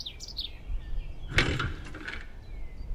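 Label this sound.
bird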